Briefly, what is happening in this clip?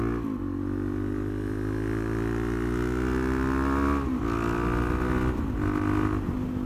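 Motorcycle engine accelerating through the gears.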